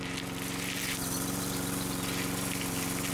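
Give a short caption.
The small DC motor of a homemade miniature sunflower-seed dehuller starting up and running with a steady hum.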